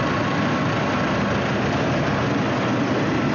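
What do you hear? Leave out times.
Antique pulling tractor engines and the weight-transfer sled running loud and steady.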